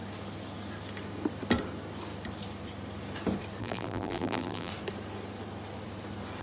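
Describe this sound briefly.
Silicone spatula scraping and tapping against stainless steel mixing bowls as meringue is scooped and folded into egg-yolk batter, with a few light knocks of the spatula on the metal. A steady low hum runs underneath.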